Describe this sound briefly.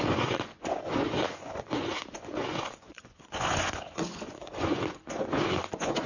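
A person bites into a chunk of fluffy, dry frost ice close to a clip-on microphone.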